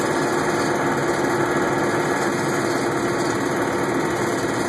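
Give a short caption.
Film projector running: a steady mechanical whirr with a constant low hum, unchanging throughout.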